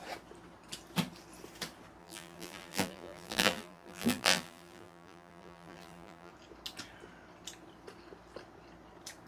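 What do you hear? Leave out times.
Mukbang eating sounds: chewing and scattered clicks and clacks of chopsticks and spoons against plastic food containers.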